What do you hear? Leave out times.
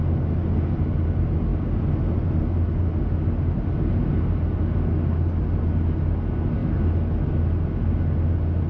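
Steady in-flight cabin noise of a Boeing 737-800 heard from a window seat beside the wing and engine: the CFM56 turbofans' drone and airflow rush, with a strong low hum and a faint steady high tone.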